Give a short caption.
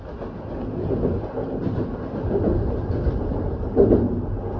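E235-series Yamanote Line electric commuter train running, heard from inside the driver's cab: a steady rumble with a couple of sharp knocks from the wheels and track.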